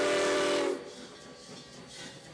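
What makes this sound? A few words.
steam train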